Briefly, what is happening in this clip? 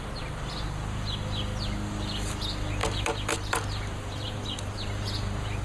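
Wooden mallet striking a timber-framing chisel, chopping out the waste between bored holes in a mortise in a wooden sill.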